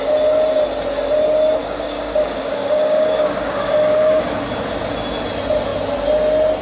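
Radio-controlled model construction vehicle running, with a high squeal that comes and goes every second or two.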